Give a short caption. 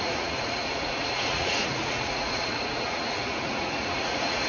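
Carpet extraction machine running steadily: a loud rush of vacuum suction with a steady high whine. A few brief louder rushes of higher-pitched noise break in now and then.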